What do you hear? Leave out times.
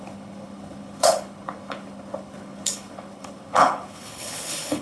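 Scattered sharp clicks and knocks of hands handling a small plastic combination padlock on the clasp of a cardboard model.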